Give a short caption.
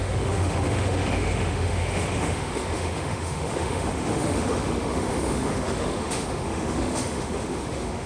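Passenger express train running through a station.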